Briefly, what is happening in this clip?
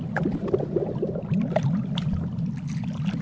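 Underwater water noise: a steady low rumble with bubbling and gurgling.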